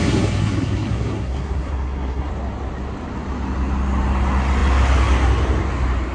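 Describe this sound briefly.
Street traffic: cars passing by on the road one after another, each swelling and fading, about three passes, over a steady low rumble.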